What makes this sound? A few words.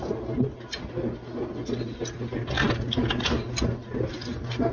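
shrimp peeling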